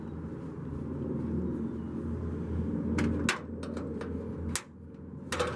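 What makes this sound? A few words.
hood clips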